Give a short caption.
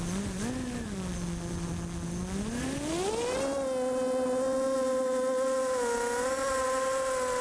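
Six brushless motors with 5-inch props on an FPV hexacopter, heard from the camera mounted on its frame.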